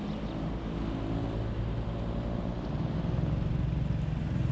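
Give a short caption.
Road noise from a moving vehicle: an engine running under steady tyre and wind rumble.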